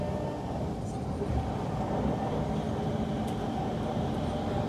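Kawasaki C151 MRT train running on the line, heard from inside the car: a steady low rumble with several steady humming tones from the train's running gear and traction equipment.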